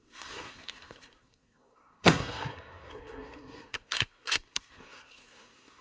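A single loud gunshot from a boar hunter's gun about one and a half seconds in, ringing out and dying away, after a short rustle. About a second and a half after the shot come four quick sharp clacks.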